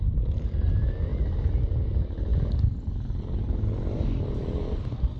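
Motorcycle trials sidecar outfit's engine running hard through a dirt section, its pitch rising and falling as the throttle is worked.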